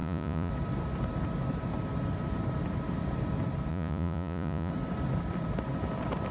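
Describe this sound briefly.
Helicopter in flight, heard from on board: a steady low drone from rotor and engine with several constant high-pitched whining tones over it.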